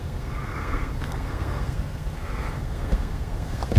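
Low steady rumble of wind and water against a kayak, with faint small clicks and one loud knock near the end as the rod and landing net are handled aboard.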